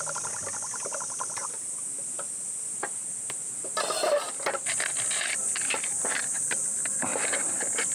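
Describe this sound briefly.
Insects chirring steadily in the background.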